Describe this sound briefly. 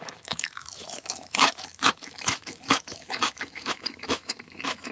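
Close-miked slurping of chewy, spicy jjolmyeon noodles.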